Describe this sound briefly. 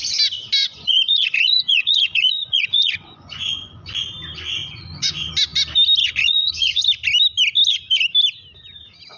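Oriental magpie-robin (kacer) singing.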